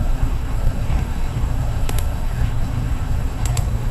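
Two faint, sharp double clicks at uneven spacing, the first about two seconds in and the second near the end, over a steady low hum.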